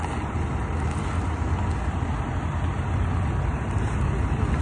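Cars driving slowly past, a steady low engine and road rumble that grows louder about four and a half seconds in as a car comes closer.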